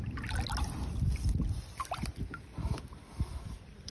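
Water splashing and trickling as a smallmouth bass, held by its lip, is dipped into the lake for release, with a few low thumps among the splashes.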